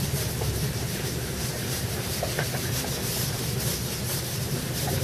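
Whiteboard eraser wiping across a whiteboard in repeated faint rubbing strokes.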